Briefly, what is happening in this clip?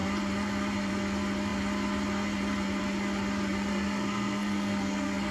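Countertop blender switching on and running at one steady speed, a constant motor hum, as it grinds cooked tomatoes and green chile with garlic and water into sauce.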